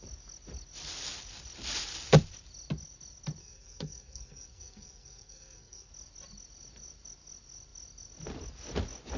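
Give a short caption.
Crickets chirping steadily in a high, pulsing trill, with a few scattered rustles and knocks.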